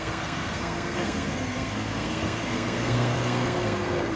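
A vehicle engine running steadily, its pitch drifting gently up and down, over a noisy outdoor hiss; it swells a little about three seconds in.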